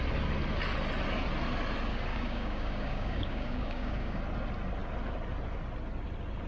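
A Jeep's engine running steadily, slowly getting a little quieter, with one brief click about a second in.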